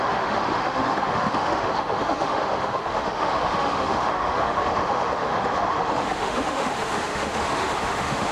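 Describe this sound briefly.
WAP-4 electric locomotive sounding its horns together in three long blasts as it approaches and passes.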